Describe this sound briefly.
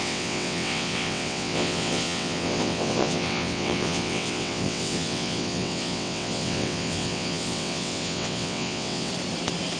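Electric arc welding: the arc's steady crackling hiss, with scattered small pops.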